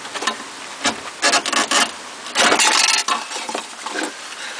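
Rubber fuel hose being worked loose from its fitting on a fuel pump assembly with pliers: a few short scraping, rubbing noises, the loudest just under three seconds in.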